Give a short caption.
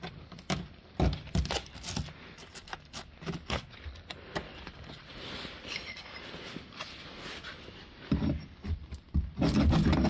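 A flat steel scraper blade scraping and chipping old underbody coating and rust off a 1990 Ford Sierra's underside.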